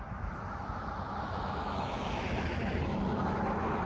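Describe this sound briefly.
Rushing noise of an approaching vehicle, growing steadily louder.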